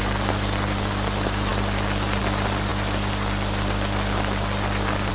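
Steady hiss and low hum of an old film soundtrack, with faint scattered crackles.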